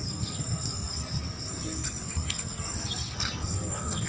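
Insects chirring steadily in a high, continuous trill, with a few faint clicks.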